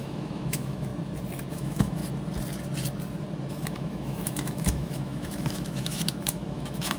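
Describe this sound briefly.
Hands handling baseball trading cards and their packaging on a table: scattered light clicks, taps and rustles.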